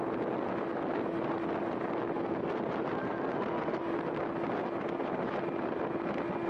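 Small open motorboat running fast with a steady engine drone, under the rush of wind buffeting the microphone and water against the hull.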